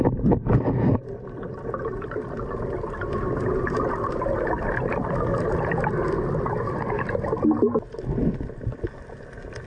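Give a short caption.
Muffled water sloshing and gurgling, heard through a camera held underwater.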